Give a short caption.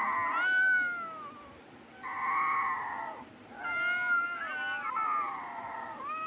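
Cats meowing: long, drawn-out calls that glide up and down in pitch, often two at once, coming in about four bouts with short pauses between.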